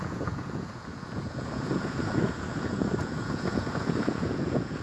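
Wind buffeting the microphone of a moving vehicle on a dirt road, over a steady low rumble.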